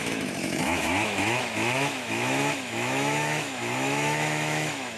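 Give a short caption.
Robin NB231 brush cutter's two-stroke engine revved again and again, its pitch climbing and falling in a series of throttle blips.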